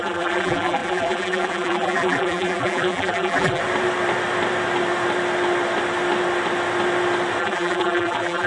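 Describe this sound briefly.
Metal lathe running with its spindle turning during single-point threading passes on a 1/4-20 thread.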